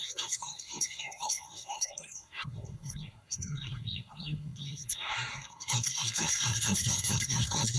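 Stone roller grinding dried red chillies and seeds on a flat stone grinding slab (sil-batta): rapid, repeated rasping and crunching of stone on stone as the masala is crushed, loudest from about five and a half seconds in. Before that, only scattered light knocks.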